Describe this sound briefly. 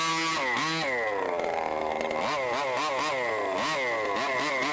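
Small gas two-stroke engine of a 1/5-scale Redcat Rampage MT RC monster truck idling steadily.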